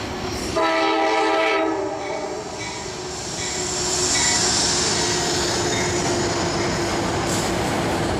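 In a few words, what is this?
train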